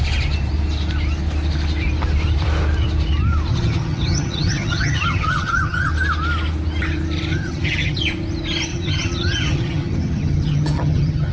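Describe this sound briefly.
Songbirds chirping outdoors.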